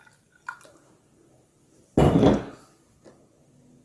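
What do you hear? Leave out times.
Brewed coffee poured from a glass Hario V60 decanter into a glass tumbler.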